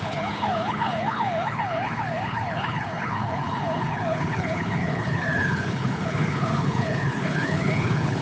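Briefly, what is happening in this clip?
A siren warbling quickly up and down over road traffic.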